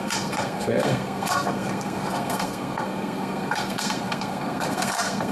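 Sheet-metal top cover of a CB radio being fitted back onto its chassis: a string of irregular sharp metallic clicks and taps, over a steady hum.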